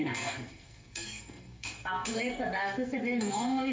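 Steel spoon scraping and clinking against a metal kadhai while ambadi flowers, chillies and garlic are stir-fried, with a few sharp clinks in the first two seconds. A wavering pitched sound runs underneath in the second half.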